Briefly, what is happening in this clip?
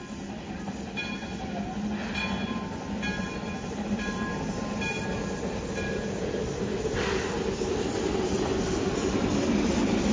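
Narrow-gauge steam locomotive hissing heavily as it vents steam.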